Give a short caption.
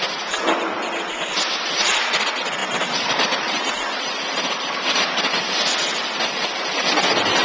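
Steady industrial din of a factory floor, an even hissing machinery noise with small swells in loudness.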